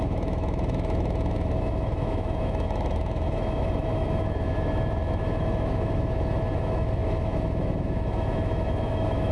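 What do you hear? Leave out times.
Helicopter engine and rotor noise heard from inside the cabin.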